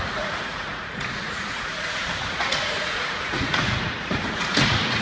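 Ice hockey play on an indoor rink: a few short sharp clacks and thumps of sticks, puck and boards over a steady hubbub, the loudest clack near the end.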